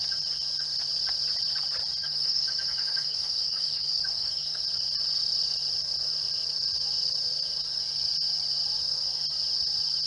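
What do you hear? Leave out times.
A steady, high-pitched chorus of night insects trilling without a break, over a faint low hum.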